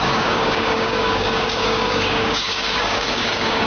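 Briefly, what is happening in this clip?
Machinery of a coil packing line running.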